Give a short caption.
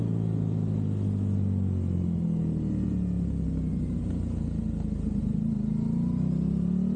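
Aprilia RS660's parallel-twin engine through a low-mounted Mivv Delta Race exhaust, heard from on the moving bike.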